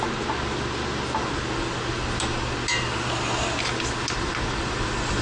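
Steady low machine hum, with a few light metallic clicks around the middle as a seal puller tool is worked against a transmission shift shaft seal.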